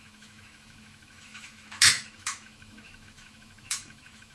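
Utility lighter's trigger clicking three times as it lights the candle burner of a tin pop-pop boat: two sharp clicks about one and a half seconds in, the first the loudest, and one more near the end.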